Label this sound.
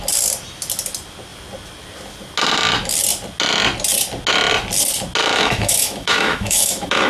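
ratchet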